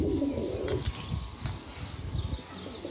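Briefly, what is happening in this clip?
Pigeons cooing over and over.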